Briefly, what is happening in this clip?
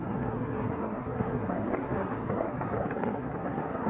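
Road traffic heard from a moving bicycle, a steady rush of noise throughout.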